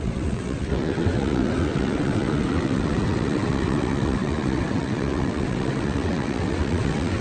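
Sea waves washing over sand and rocks, with wind on the microphone: a steady rushing noise that grows a little louder about half a second in.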